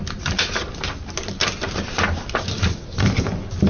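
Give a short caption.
Paper and photos being handled on a tabletop: irregular light taps, clicks and rustles as pictures are pressed and stuck down onto construction paper, with occasional crinkles.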